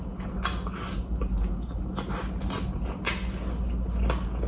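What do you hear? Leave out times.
Baked chicken drumstick being bitten and chewed, faint, with many small irregular mouth clicks.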